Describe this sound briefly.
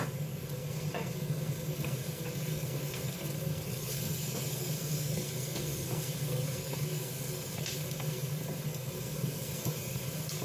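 A chef's knife slicing button mushrooms on a wooden cutting board: sharp knocks of the blade on the board at an uneven pace, over a steady hum.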